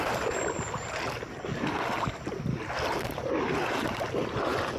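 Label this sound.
water splashing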